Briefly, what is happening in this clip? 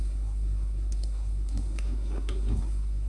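A few scattered, faint computer mouse clicks over a steady low electrical hum.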